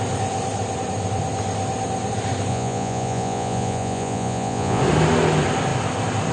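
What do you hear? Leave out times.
Honda PCX 160 scooter's single-cylinder eSP+ engine running steadily.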